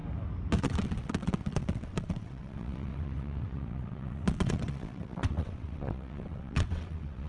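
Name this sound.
fireworks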